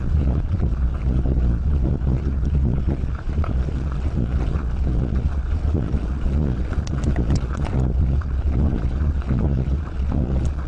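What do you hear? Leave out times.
Wind buffeting the microphone over the rumble of a Maxxis Minion DHR II 29x2.6 mountain bike tyre rolling on gravel.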